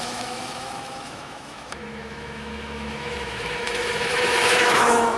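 Bezior S1 electric scooter's 1000-watt motor whining steadily over tyre noise on asphalt. It fades as the scooter rides away, then grows louder as it comes back and passes close about five seconds in.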